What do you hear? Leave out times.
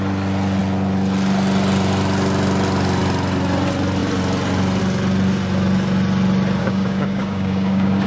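Honda self-propelled walk-behind lawn mower's single-cylinder four-stroke engine running steadily while cutting grass, a loud, constant drone at one speed.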